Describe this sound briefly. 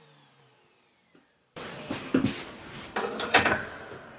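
The router spindle of a homemade CNC mill and a dust-extraction vacuum run steadily with a whine.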